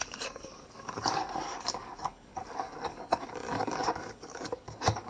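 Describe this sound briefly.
Hands shifting a rolled paper poster and plastic-wrapped contents inside a box: soft rustling and scraping of paper and plastic, with scattered small clicks and taps.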